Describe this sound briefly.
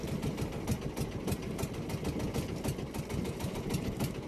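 An outrigger fishing boat's engine running steadily with a low rumble, with fine regular ticks running through it.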